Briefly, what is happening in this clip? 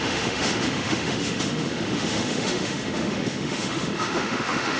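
Freight train passing close.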